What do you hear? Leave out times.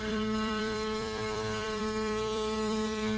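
Milwaukee cordless oscillating multi-tool cutting through a wall panel.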